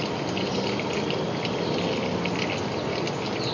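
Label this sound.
bird ambience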